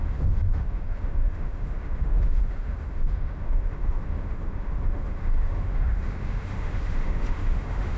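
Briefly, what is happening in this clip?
Hino-engined intercity coach at highway speed, heard from the front of the bus.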